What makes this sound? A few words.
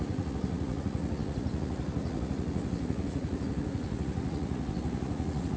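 engine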